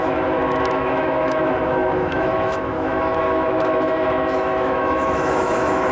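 Air horn of an approaching Norfolk Southern freight train, led by a GE ET44AC locomotive, blowing a loud, steady chord for a crossing, with a brief break about two and a half seconds in. A hiss joins near the end.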